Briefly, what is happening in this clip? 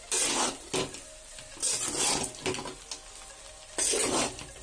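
Metal ladle scraping and stirring cooked coconut rice in a metal kadai.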